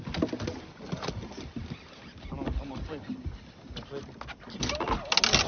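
Knocks and clatter on a bass boat's deck while a hooked fish is fought on a rod: one sharp knock at the start, scattered taps through the middle, and a quick run of clicks and rattles near the end.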